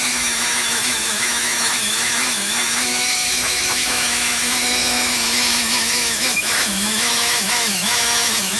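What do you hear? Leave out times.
Handheld rotary tool spinning a small wheel against the cast-iron frog of a Stanley No. 5 hand plane, cleaning the metal.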